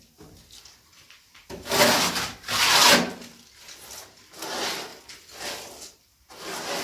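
Steel plastering trowel scraping across a wet mud-plastered wall: about five long scraping strokes, the two around two and three seconds in the loudest.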